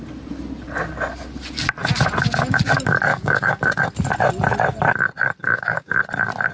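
Ginger and garlic being ground on a sil-batta, a flat grinding stone worked with a stone roller, in quick back-and-forth strokes. The strokes start about one and a half seconds in and come two to three a second, each a rasping scrape of stone on stone with a recurring squeak.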